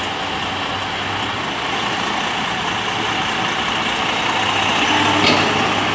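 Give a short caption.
Semi-truck diesel engine running at low revs as the tractor-trailer manoeuvres slowly with a container trailer.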